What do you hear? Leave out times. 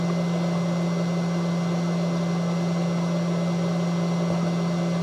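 Steady electrical hum over an even fan-like hiss from running bench equipment, unchanging throughout.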